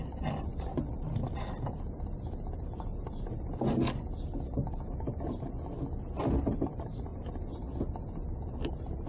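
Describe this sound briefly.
Small plexiglass gearbox pieces and hand tools handled and set down on a workbench.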